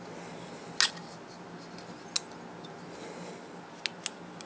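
Short sharp mechanical clicks from a Spyderco Gayle Bradley folding knife being handled: four in all, the loudest about a second in and two close together near the end.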